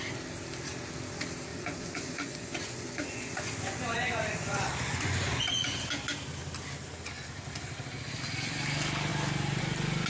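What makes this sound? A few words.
griddle spatula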